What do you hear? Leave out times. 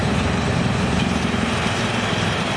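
Big Rotexmaster drum wood chipper, driven by a large electric motor, running and chipping palm wood, with an excavator's engine running alongside: a loud, steady heavy-machinery din.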